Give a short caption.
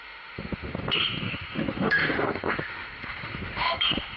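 Sharp metallic clinks, each ringing briefly before dying away: four of them.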